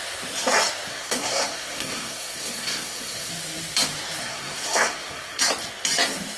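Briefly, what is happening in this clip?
A perforated metal ladle scraping and stirring bathua greens and potatoes in an iron kadhai, over a steady sizzle of frying.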